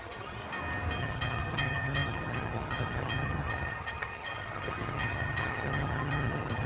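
Approaching train hauled by Alco C-424 diesel locomotives, the low diesel rumble growing louder, over a rapid, steady high ringing.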